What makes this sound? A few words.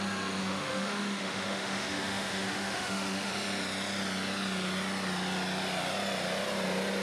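tractor engine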